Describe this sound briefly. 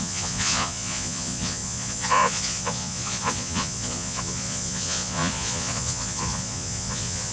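Steady high-pitched insect drone.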